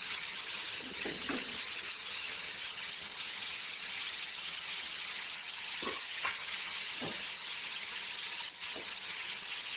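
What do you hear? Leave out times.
Chopped onions, tomatoes and green chillies sizzling steadily in oil on a flat black griddle (tawa).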